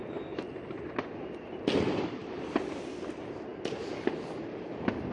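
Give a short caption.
Many fireworks going off: frequent sharp bangs at irregular intervals over a constant background of crackling and more distant explosions.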